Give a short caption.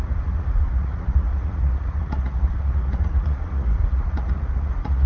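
A few faint computer-mouse clicks over a steady low room hum, as stitches are placed in the embroidery software.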